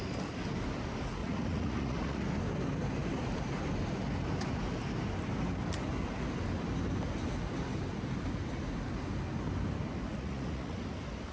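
Low, steady rumble of city traffic noise from a passing vehicle. It swells about one and a half seconds in and eases off near the end.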